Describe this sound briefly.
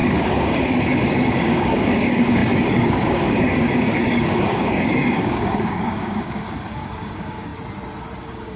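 Benapole Express diesel train passing through a station without stopping. The noise of the approaching train builds.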